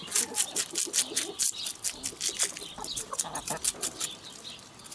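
A knife scraping the scales off a crucian carp in quick, repeated strokes, about four short rasps a second.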